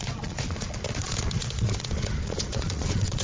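Freshly lit wood fire crackling, with many irregular sharp snaps and pops.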